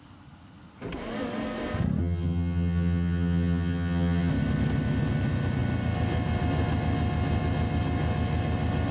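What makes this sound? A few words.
fuel pump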